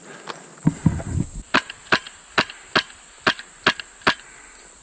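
Airsoft rifle firing in quick semi-automatic shots, about two to three a second, eight sharp cracks starting about one and a half seconds in, after a few low knocks as the rifle is raised. A steady high-pitched whine runs under the shots.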